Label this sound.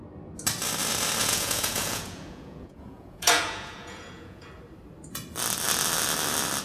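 angle grinder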